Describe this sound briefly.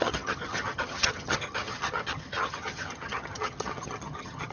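Siberian Husky panting close up, a fast, even run of breaths that keeps going with short pauses.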